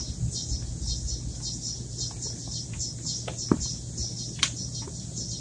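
Insects chirping in a steady high-pitched pulse, about three chirps a second, with a single sharp click about four and a half seconds in.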